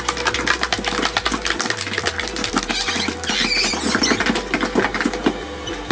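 Twin-shaft shredder's toothed cutter discs chewing up a plastic hand: a dense, irregular rattle of cracks and snaps over the steady hum of the machine's drive, with a brief higher squeal near the middle.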